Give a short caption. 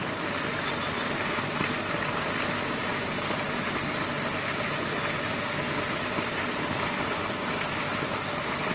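A steady machine hum, like an engine running at constant speed, over an even hiss, unchanging throughout.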